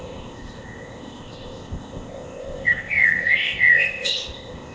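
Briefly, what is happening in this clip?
Birdsong.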